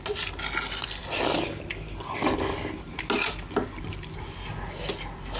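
A metal spoon scraping and clinking on a stainless steel plate while fingers mix rice, soft rubbing with a few short sharp clinks spread through.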